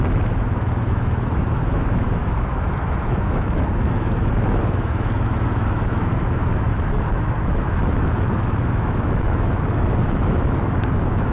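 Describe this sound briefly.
Motorcycle engine running steadily at road speed, heard from the rider's seat under a loud, even rush of wind and road noise.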